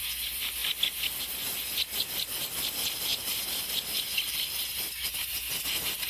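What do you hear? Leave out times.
Compressed-air blow gun hissing loudly as it blows a spray rig's filter screen and screw dry.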